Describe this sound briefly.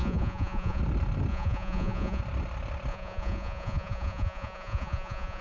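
Diesel engine of a 2007 International 7400 truck idling steadily, with irregular low rumbles over it.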